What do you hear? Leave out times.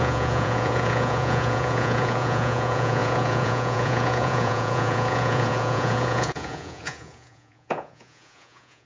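Lapidary trim saw's electric motor running with a steady hum.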